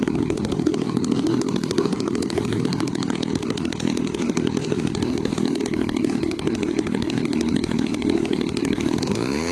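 Homelite 30cc two-stroke string-trimmer engine, converted to power a giant-scale RC model airplane and fitted with a larger Walbro carburetor and a Pitts-style muffler, running steadily with a fast, even rattle. Near the end its pitch dips briefly and picks back up.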